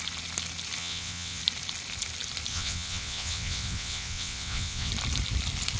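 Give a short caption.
Peppered bacon strips frying on a Blackstone flat-top griddle: a steady sizzling hiss full of sharp little pops of spitting grease.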